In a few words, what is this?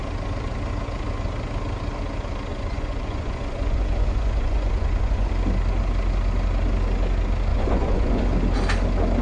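dump truck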